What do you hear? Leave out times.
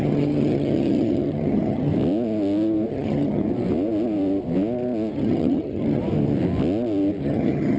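Motocross bike engine revving hard under race throttle, its pitch climbing and dropping again and again as the rider works the throttle and shifts through the gears, heard close up from a camera mounted on the bike.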